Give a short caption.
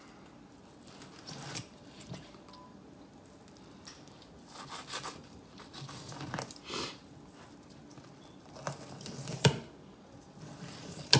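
Fillet knife slicing a fish fillet away from the skin and ribs on a plastic cutting board: soft, irregular cutting and scraping strokes, with a few sharp clicks.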